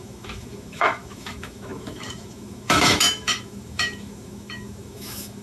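Kitchen utensils knocking and clinking as they are handled and set down on a wooden cutting board, with a sharp knock about half a second in, a louder one about two and a half seconds in, and a few lighter clicks after it. Near the end come soft scraping strokes of a vegetable peeler along a cucumber.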